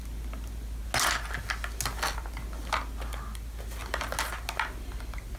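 Plastic toy surprise ball handled and opened by hand: one sharp click about a second in, then scattered lighter clicks and rustling of its wrapped segments.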